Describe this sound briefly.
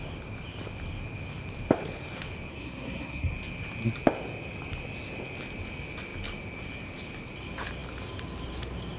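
Night chorus of crickets and other insects: a steady, high-pitched trilling at several pitches, one of them finely pulsing. A few scattered clicks and knocks are heard through it.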